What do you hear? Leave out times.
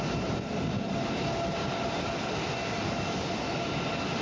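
Jet airliner engines running steadily: a continuous rumble with a steady high whine over it.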